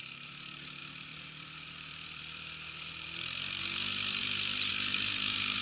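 Kawasaki Workhorse 300 quad bike's engine running steadily as it drives with a spreader, with a hiss over it. It gets louder from about halfway as the bike comes closer.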